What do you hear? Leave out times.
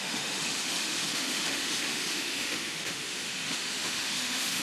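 SNCF BB 9200 class electric locomotive hauling a train of passenger coaches past, with the steady rumble and clatter of wheels over rail joints and points.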